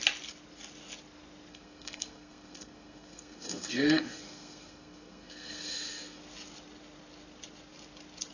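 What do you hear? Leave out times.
Masking tape being peeled and crinkled off a painted plastic model part by hand, with scattered small clicks of metal tweezers and short stretches of soft rustling.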